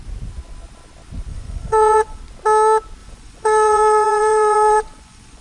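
A hunting horn blown as a signal during a driven hunt: two short blasts and then one longer blast, all on the same steady note.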